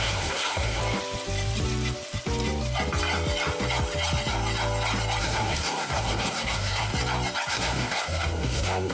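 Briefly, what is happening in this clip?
Soy sauce and sugar bubbling and sizzling in leftover cooking oil in a nonstick frying pan as the sauce reduces over low heat. Wooden chopsticks stir and scrape through it.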